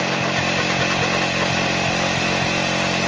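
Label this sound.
sawmill engine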